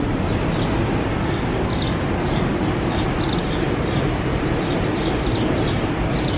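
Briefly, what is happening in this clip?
Steady rush of wind.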